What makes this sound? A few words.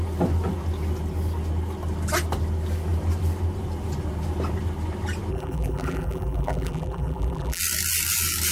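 boat engine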